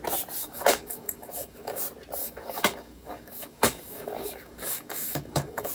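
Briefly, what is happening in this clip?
Plastic bottom cover of an HP Omen 17 laptop being pressed and worked back onto the chassis: many sharp, irregular clicks and snaps of its clips, with plastic rubbing and scraping in between.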